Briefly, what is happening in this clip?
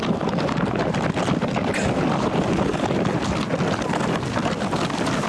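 Steady, rough rushing noise of wind buffeting the microphone as it moves quickly alongside the chair pull.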